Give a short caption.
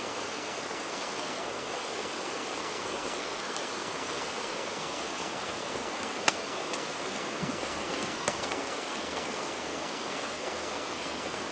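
Shallow river running over rocks: a steady rushing of water. A few sharp clicks and knocks scattered through it as the rooftop tent's cover is unfastened and handled.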